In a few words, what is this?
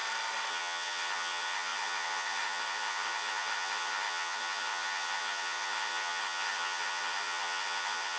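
belt sander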